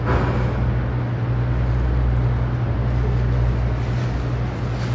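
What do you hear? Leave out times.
Steady machine hum with an even hiss, constant in level, typical of room air conditioning or ventilation.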